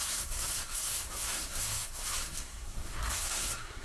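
A small paint roller being worked back and forth over a mortar shower floor, spreading wet liquid waterproofing membrane (Laticrete Hydro Ban XP). It makes a quick run of rubbing strokes, about three a second, with a longer stroke near the end.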